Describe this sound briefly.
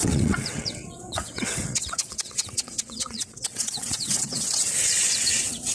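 A hen flapping her wings and scuffling on concrete among chicks.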